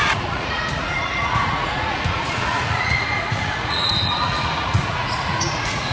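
Echoing gymnasium din: a murmur of player and spectator voices, with scattered volleyball thuds and short sneaker squeaks on the hardwood court.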